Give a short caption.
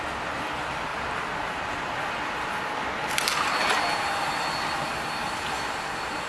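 Station concourse ambience: a steady rush of noise.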